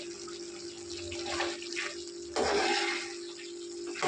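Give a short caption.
Chopped tomatoes sizzling and bubbling in their juice in a metal kadai, with a steady low hum underneath.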